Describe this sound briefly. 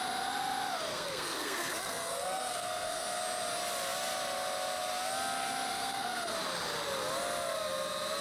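Brushless motors and propellers of a ZMR250 racing quadcopter (Emax 2204 2300kv motors on a 4S lipo) whining in flight, heard from the quad's own camera. The pitch swings up and down with the throttle, with several sharp dips and climbs over a steady propeller hiss.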